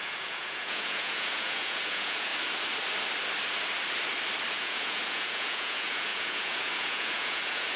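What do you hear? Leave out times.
Steady, even hiss of outdoor background noise with no distinct source.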